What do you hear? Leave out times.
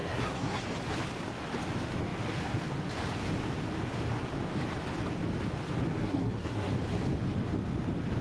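Wind buffeting the microphone over the steady rush and slap of choppy river water against the bow of a moving inflatable raft.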